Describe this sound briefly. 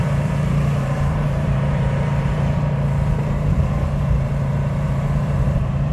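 Pressure washer engine running steadily, with the hiss of water spraying from the wand at low pressure.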